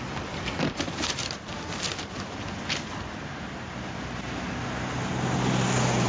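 City street traffic noise, with a clatter and papery rustles about half a second in as a newspaper is pulled from a sidewalk newspaper stand and opened. Near the end a passing vehicle swells louder with a low hum, then fades.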